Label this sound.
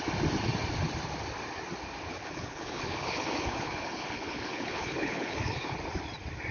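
gull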